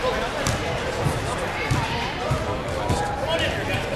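A basketball bouncing on a hardwood gym floor: a string of dull thumps about every half second or so, like a steady dribble, under the chatter of voices.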